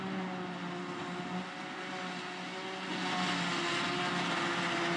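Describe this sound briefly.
Claas Jaguar self-propelled forage harvester and a Massey Ferguson tractor running side by side, their engines working steadily under load while chopping and blowing grass silage.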